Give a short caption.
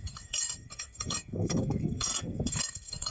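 Toothed steel discs clinking against each other and the cast hub of a HAMM 311 roller's drive housing as they are fitted by hand. The clinks come several times and ring briefly, mixed with duller bumps of handling.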